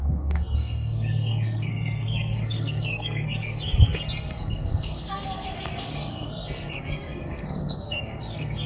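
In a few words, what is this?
bird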